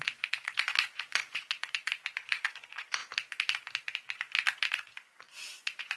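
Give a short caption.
Fast typing on a gasket-mounted aluminium-cased mechanical keyboard (EPOMAKER x Feker Galaxy80) with Marble White switches.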